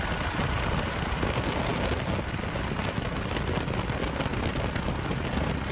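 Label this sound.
helicopter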